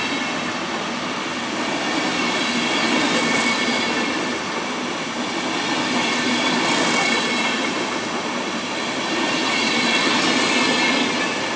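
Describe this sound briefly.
Intercity passenger coaches rolling past, a steady rumble of wheels on rail with a faint high squeal from the wheels.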